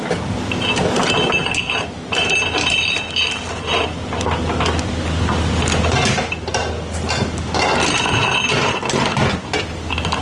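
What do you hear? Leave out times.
Kawasaki F7 motorcycle's roller drive chain clinking and rattling in irregular short runs as it is handled and fed by hand around the sprockets.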